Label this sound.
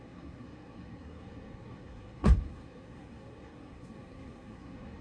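car door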